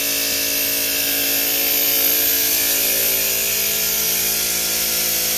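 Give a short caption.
Gravity-feed paint spray gun hissing steadily as it lays on a first light coat of single-stage paint.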